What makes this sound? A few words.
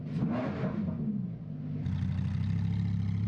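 car engine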